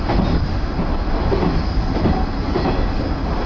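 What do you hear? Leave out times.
Diesel railcar (JR KiHa 110 series) heard from inside the passenger cabin while running: a steady low rumble of engine and wheels, with frequent irregular clacks from the wheels on the track.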